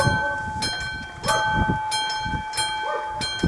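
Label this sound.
crossing bell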